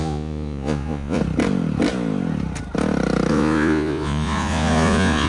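Dirt bike engines revving close by, the revs rising and falling in repeated bursts, loudest for a second or so about two and a half seconds in, with a few sharp clicks.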